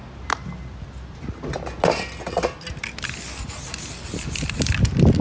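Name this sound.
spray paint can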